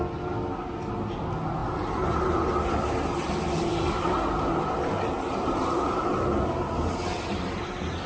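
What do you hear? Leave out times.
A tram on wet street rails.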